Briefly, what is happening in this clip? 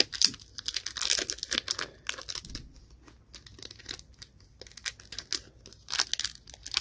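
Clear plastic wrapper of a vintage baseball-card pack crinkling and tearing as fingers peel it off the stack of cards. The crackling comes in uneven spells.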